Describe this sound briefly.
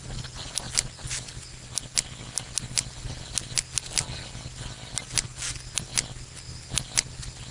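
Computer mouse buttons clicking: dozens of sharp, irregular clicks, many as quick double clicks.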